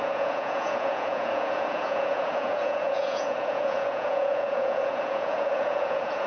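Inside an old Shanghai Metro Line 1 train car (type 01A01) running on the line: a steady rumble and rush of the moving car with a constant mid-pitched hum over it and a fainter high whine.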